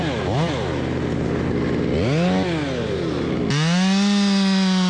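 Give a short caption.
Two-stroke chainsaw running at full throttle in several bursts, dropping back toward idle and revving up again between them.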